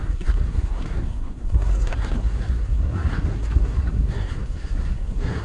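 Wind rumbling over an action camera's microphone and mountain bike tyres running on a dry dirt trail during a fast downhill descent, with the rider breathing hard and a few short rattles from the bike.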